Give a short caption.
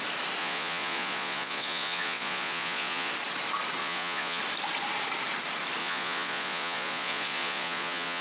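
Steady rain and dripping water, with scattered short high notes and a few brief lower tones sounding over the hiss.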